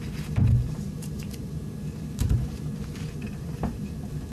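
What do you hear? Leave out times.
Handling noise from a 1911 pistol slide while a solvent patch is pushed into its extractor tunnel with a thin rod.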